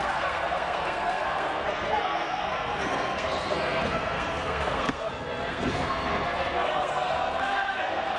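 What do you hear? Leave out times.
Rubber dodgeballs being thrown and bouncing off a hardwood gym floor and walls, amid a constant din of many players' overlapping shouts and calls, echoing in a large hall.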